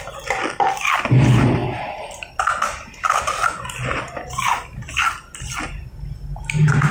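A person biting into and chewing a block of carbonated ice: soft, crackly crunches in clusters every second or so, with a denser burst of crunching about six and a half seconds in.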